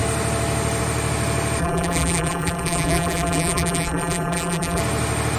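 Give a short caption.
Hydraulic machinery of a scrap car baler and its grab arm running with a steady drone and hum while the arm handles a car.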